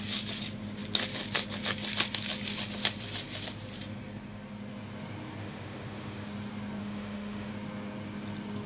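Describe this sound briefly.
Salt and pepper being dispensed over cut raw pork.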